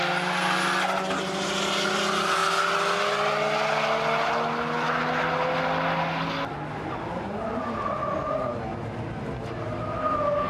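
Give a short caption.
Track cars sliding through corners: engines revving high, their pitch rising and falling, with tyres squealing.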